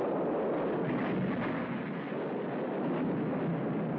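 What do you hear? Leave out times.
Vanguard rocket firing and exploding on the launch pad.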